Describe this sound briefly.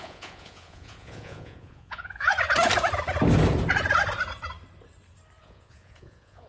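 A short series of poultry calls.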